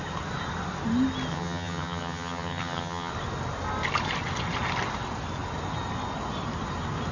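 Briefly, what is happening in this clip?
Outdoor background hiss with a faint steady high whine.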